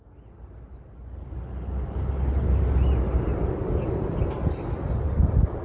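Open-air ambience fading in about half a second in: a steady rushing noise with low wind rumble on the microphone, and faint insect chirping repeating about four times a second.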